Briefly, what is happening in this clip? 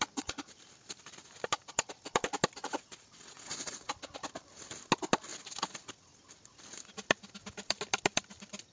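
A machete chopping a bamboo stalk: a long series of sharp blows.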